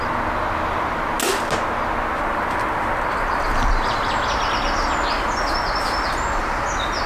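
A compound bow shot: one sharp, loud snap about a second in, then a fainter knock a moment later as the arrow strikes the foam 3D deer target.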